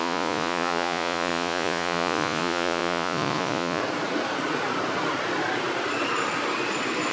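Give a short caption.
Steady, even rushing noise with no clear rhythm or pitch.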